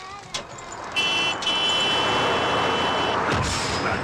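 A vehicle horn sounds, a short blast and then a long one, over the rising rush of an approaching vehicle. A low thump comes just before the end.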